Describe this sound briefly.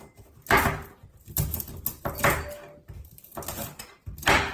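Large kitchen knife chopping frozen walnuts on a plastic cutting board. The blade strikes the board in irregular knocks, some in quick runs of two or three, with short pauses between runs.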